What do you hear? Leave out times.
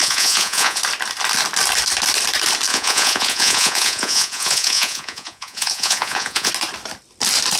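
Plastic wrapping crumpled and crinkled by hand, crackling on and off with a few short pauses.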